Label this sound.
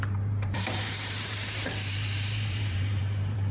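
espresso machine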